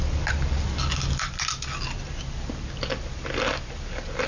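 Crunching and chewing a mouthful of baked bean chips (Beanitos), with a few sharp crunches about one and a half seconds in, then quieter chewing.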